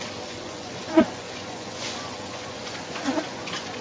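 Steady faint insect buzz, broken by a short, sharp sound about a second in and a smaller one a little after three seconds.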